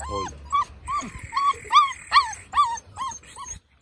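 American Staffordshire Terrier puppy whining in a string of short, high-pitched cries, about two a second.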